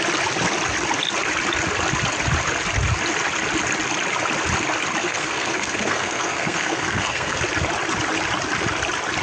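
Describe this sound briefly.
Shallow stream running over stones in a steady rush, with a few short splashes and thuds as rubber boots wade through the water.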